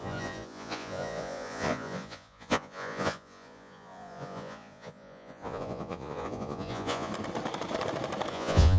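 Skateboard wheels rolling over asphalt and paving, with several sharp clacks of the board in the first few seconds. After a quieter stretch, the rolling grows louder again.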